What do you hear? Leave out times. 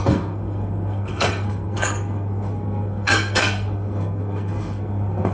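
Kitchen utensils knocking and clinking against a mixing bowl while frangipane is scraped out and handled: three pairs of short knocks, over a low steady hum.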